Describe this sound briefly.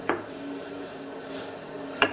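Wooden rolling pin rolling out pizza dough on a granite countertop, with about four short knocks of the pin against the stone.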